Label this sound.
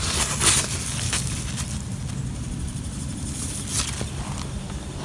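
leaves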